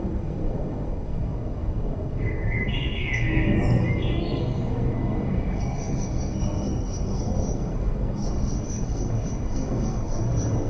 Berlin Bürknerstr., backyard window - blackbird, aircraft
quiet evening, it's cold, a blackbird is singing, an aircraft is passing by
(SD702, S502ORTF)
Berlin, Germany, 3 May 2017